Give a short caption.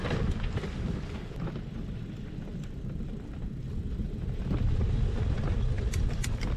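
Bicycle riding on a rough path: a steady low rumble of tyres and wind on the microphone, with scattered clicks and rattles from the loaded touring bike over bumps.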